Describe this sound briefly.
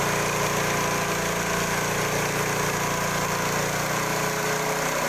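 Homemade sawmill running under load as it saws a Bayur log lengthwise into planks: a steady engine drone with the noise of the blade cutting wood.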